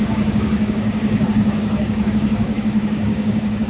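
Water jet from a fire robot's monitor nozzle, set to a wide spray pattern, hissing steadily, over a steady low engine drone.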